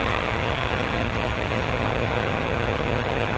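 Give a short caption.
Ventilation fans and ducted air of an indoor cannabis grow room running steadily, with a low hum and a faint held tone.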